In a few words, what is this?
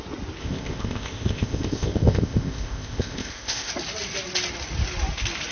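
wind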